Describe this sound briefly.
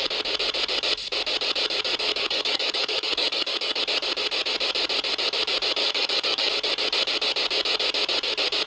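A steady, loud hiss of static with a fine rapid flutter to it, dipping briefly now and then.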